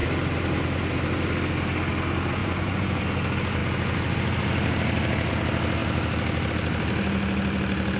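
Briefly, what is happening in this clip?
A 480 tractor's diesel engine running steadily under load, driving a wheat thresher through its PTO shaft, mixed with the thresher's steady mechanical whirr.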